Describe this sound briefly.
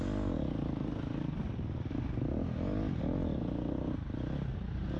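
Engine of a ridden vehicle running steadily.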